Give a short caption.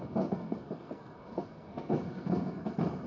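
A multiple-unit passenger train passing close below, its wheels clacking over rail joints in a quick run of sharp beats.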